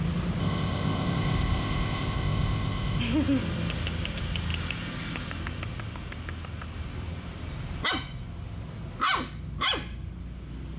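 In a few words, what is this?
dog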